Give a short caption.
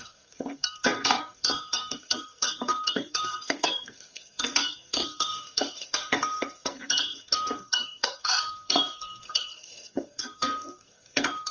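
A spatula stirring and scraping garlic, onions and shallots in oil in a metal pan, with quick repeated clinks and scrapes against the pan over a steady sizzle.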